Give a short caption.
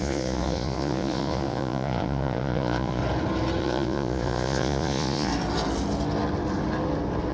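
A field of winged sprint cars racing on a paved short oval, their V8 engines at full throttle, with the pitch rising and falling as the cars go round the turns and pass close by.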